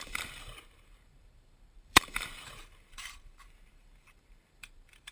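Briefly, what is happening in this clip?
M4 carbine (5.56 mm) fired in single shots at range targets.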